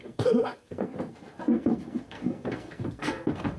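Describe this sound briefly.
A car's plastic rear bumper cover being unclipped and pulled off.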